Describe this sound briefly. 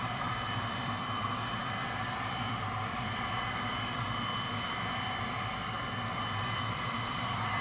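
Handheld electric heat gun blowing steadily, a rush of air with a constant whine, passed over freshly poured epoxy art resin to pop its air bubbles.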